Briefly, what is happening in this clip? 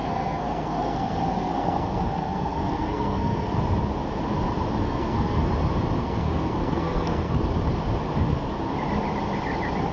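Onboard sound of a racing go-kart at speed: steady drive noise with a whine that falls and rises in pitch as the kart slows into and accelerates out of the corners.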